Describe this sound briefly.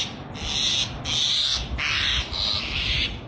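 Birds calling at sunrise.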